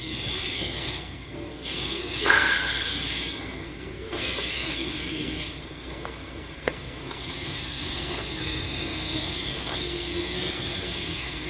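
Steady outdoor background hiss with a few faint clicks, one sharper click about two-thirds of the way through.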